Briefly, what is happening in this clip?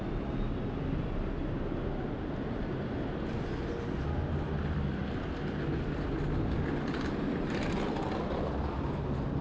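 Steady low rumble of city street traffic: cars and buses passing on a downtown street.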